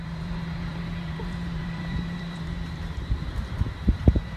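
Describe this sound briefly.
Outdoor ambience: a steady low engine-like drone, with a few dull thumps and faint distant voices.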